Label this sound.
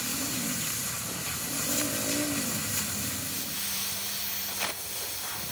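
hammer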